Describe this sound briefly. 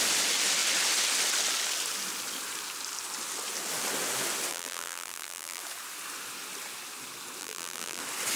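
Choppy sea washing.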